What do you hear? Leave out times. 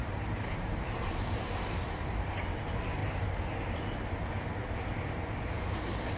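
Pencil scratching faintly on sketchbook paper in short drawing strokes, over a low steady hum.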